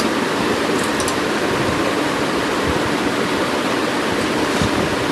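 Steady rushing background noise with no pitch to it, and a few faint light clicks about a second in.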